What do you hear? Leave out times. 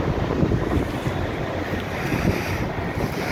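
Wind buffeting a handheld phone microphone: a steady low noise.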